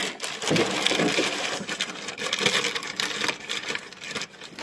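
Handling noise: rustling and light irregular clicks and knocks as a small battery-powered fuel transfer pump is wiped clean and fitted back into its holder.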